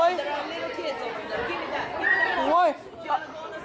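Chatter of several voices in a large indoor space, with a brief high-pitched sound a little past the middle.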